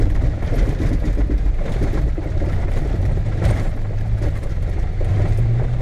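A vehicle engine running as it drives, a steady low hum that rises a little in pitch about five seconds in.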